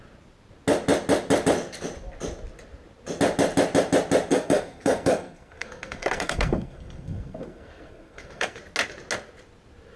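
HPA airsoft rifle (an Ares Amoeba AM-013 with a PolarStar Jack engine) firing: a burst of about a second, a longer burst of about two seconds, a short rapid cluster, then three single shots near the end.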